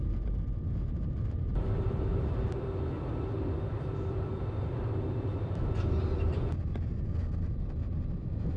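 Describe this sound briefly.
Steady low rumble of an airliner cabin heard from inside the plane, spread over several cut-together clips, with a few light clicks and knocks.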